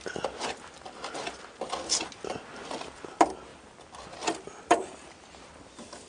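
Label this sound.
scraper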